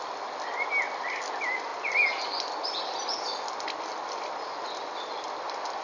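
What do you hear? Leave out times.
Water trickling and splashing steadily over the pebbles of a stone-bowl garden fountain. Birds chirp briefly a few times.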